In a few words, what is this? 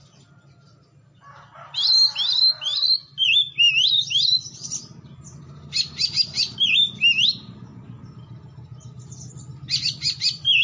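magpie-robin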